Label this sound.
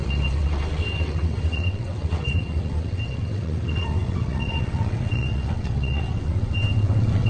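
construction machinery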